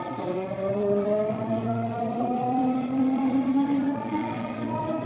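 Electric train's traction motors whining as the train accelerates away from a station, a set of tones climbing slowly and steadily in pitch over a running rumble, heard from inside the front car.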